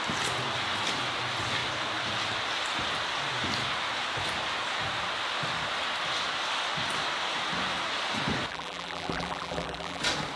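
Steady rushing hiss of rainwater running along a drainage tunnel, with a few faint footfalls on the wet floor. The hiss drops away abruptly near the end.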